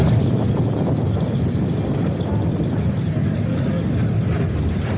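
Interpark Cyclon steel roller coaster train rolling on its track with a steady low rumble, slowly easing off as the train slows into the station at the end of the ride.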